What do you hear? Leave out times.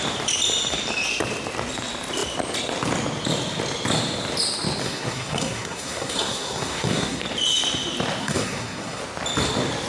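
Handball players' indoor court shoes squeaking in many short, high chirps on a sports-hall floor as they sprint and cut, with footsteps and the handball thumping as it is bounced and caught.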